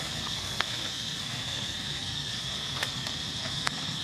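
Steady high-pitched drone of an insect chorus, with a few sharp crackles of dry leaves being disturbed.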